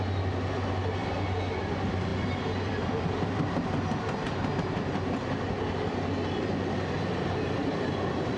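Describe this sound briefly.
A long train of circus passenger coaches rolling past close by, steel wheels running on the rails in a loud, steady rush.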